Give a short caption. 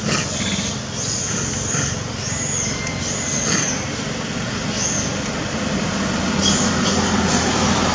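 Steady low rumble of distant vehicle traffic.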